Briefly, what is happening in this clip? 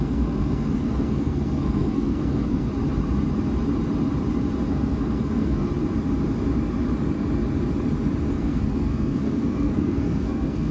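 Inside the cabin of a Boeing 737 taxiing after landing: the jet engines at idle make a steady low rumble with a thin, steady whine above it.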